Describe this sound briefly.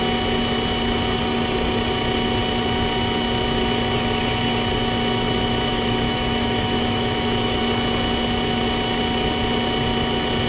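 Steady electrical hum made of several fixed tones over a faint hiss.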